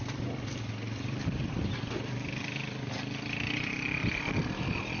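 A vehicle engine idling, a steady low hum, with a thin high steady sound joining about halfway through.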